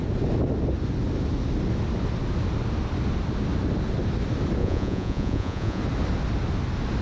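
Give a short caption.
Steady wind rumble buffeting the microphone, mixed with the road noise of a moving vehicle.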